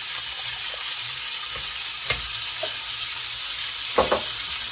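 Steady sizzle of shallots and thyme cooking in butter in a stainless saucepan as red wine goes in, with two light knocks, a little after two seconds and near four seconds in.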